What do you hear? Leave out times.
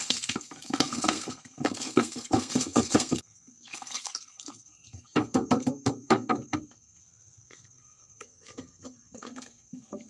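Soaked rice and its soaking water poured from a plastic tub into a bucket of liquid fertilizer mix, splashing and pattering.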